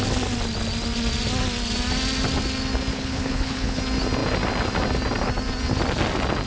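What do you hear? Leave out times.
3DR Iris+ quadcopter's four electric motors and propellers humming steadily in flight, heard close up from the camera it carries.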